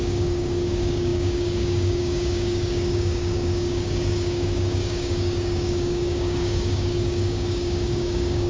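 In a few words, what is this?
spray gun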